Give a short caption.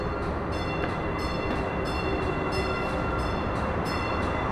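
Denver RTD light rail train pulling into the station.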